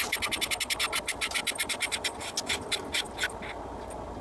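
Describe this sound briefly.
Threaded metal airgun regulator housing and power plenum being screwed together by hand.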